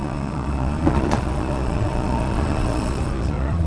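Steady low mechanical rumble where a jet bridge meets an Airbus A319's boarding door, with a short metallic clank about a second in as a footstep crosses the metal threshold plate.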